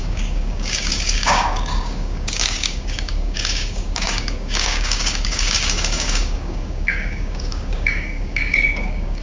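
Camera shutters clicking in quick bursts, several runs of rapid clicks in a row.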